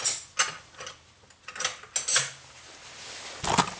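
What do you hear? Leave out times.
Metal wrench clinking and knocking against the engine as it is fitted onto the camshaft pulley bolt to turn the cam.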